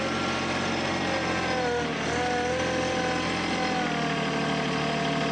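TYM T264 compact tractor's three-cylinder diesel engine running steadily, its pitch dipping briefly about two seconds in and shifting a little near four seconds as the hydraulics load it while the front-loader grapple is closed.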